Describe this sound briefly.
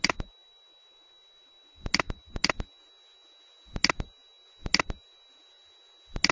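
Computer mouse clicking at irregular intervals, about eighteen sharp clicks, several of them quick double-clicks. A faint steady high-pitched whine runs underneath.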